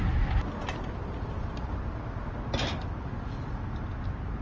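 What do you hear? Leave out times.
Steady low outdoor rumble of wind and road traffic.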